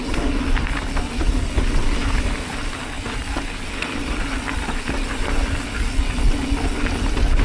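Mountain bike riding down a rough dirt trail: wind buffeting the action camera's microphone, tyre noise over dirt and rocks with a steady hum, and frequent rattles and knocks from the bike over bumps.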